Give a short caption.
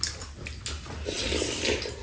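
Close-up eating sounds from two people at a table: chewing and slurping of stir-fry and soup, with chopsticks and spoons clicking against bowls and the pan now and then.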